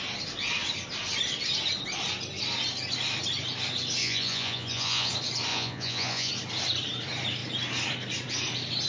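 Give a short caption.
A shop full of caged pet birds, mainly budgerigars with rose-ringed parakeets among them, chirping and chattering continuously in a dense, overlapping chorus. A steady low hum sits underneath.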